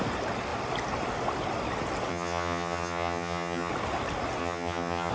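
Steady rush of a shallow river running over rocks and riffles.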